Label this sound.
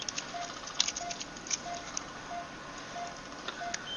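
patient monitor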